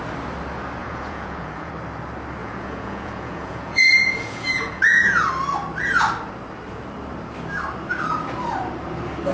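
Siberian husky puppy yelping and whining: a sharp high yelp about three and a half seconds in, then a few cries that fall steeply in pitch, with fainter whimpers near the end.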